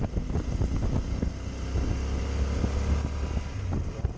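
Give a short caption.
Adventure motorcycle's engine running under way.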